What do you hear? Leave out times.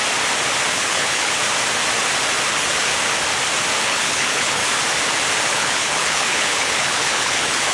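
Partly frozen waterfall: falling water rushing steadily into the pool below its ice columns.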